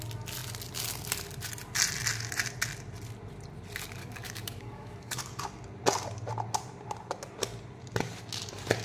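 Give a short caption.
Plastic candy wrappers and toy packaging crinkling and rustling as hands rummage through them, with scattered clicks and taps of hard plastic.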